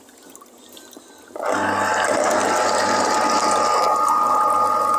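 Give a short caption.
Electric juicer juicing oranges.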